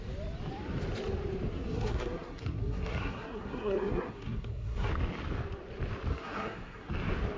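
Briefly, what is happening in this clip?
Wind buffeting the microphone of a camera riding along on an e-mountain bike, with a heavy low rumble of tyres rolling over dirt.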